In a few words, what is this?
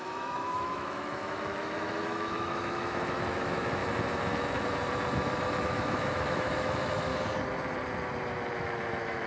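electric dirt bike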